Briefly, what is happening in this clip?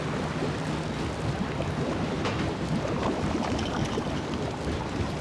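Steady sloshing, watery noise of laundromat front-loading washing machines running, with the crinkle of a plastic bag being handled.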